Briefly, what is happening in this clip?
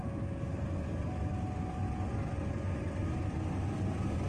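KAI CC 206 diesel-electric locomotive running as it approaches and hauls its train out, a steady engine and rail rumble that grows gradually louder as it nears.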